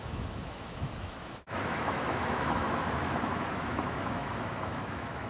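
Low wind rumble on the microphone, cut off suddenly just under one and a half seconds in, then a steady hiss of street traffic as a car drives by.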